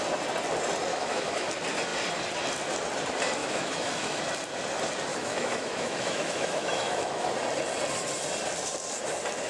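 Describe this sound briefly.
Freight cars rolling past close by: a steady loud rumble of steel wheels on the rails.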